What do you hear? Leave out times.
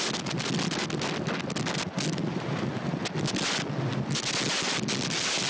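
Wind rushing and buffeting the microphone at downhill speed, over a steady rumble of inline skate wheels rolling on rough asphalt.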